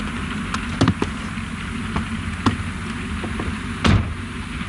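ROPA Maus sugar-beet cleaner-loader running, a steady machine hum under a rattling hiss of beets moving through the loader. A few sharp knocks break in, the loudest about four seconds in.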